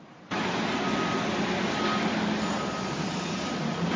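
Heavy diesel vehicle running, starting suddenly about half a second in, with a reversing alarm beeping about once a second.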